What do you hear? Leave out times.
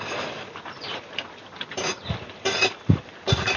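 German Shepherd puppies eating from stainless steel bowls set in a metal feeding rack.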